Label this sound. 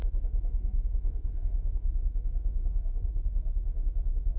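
rumble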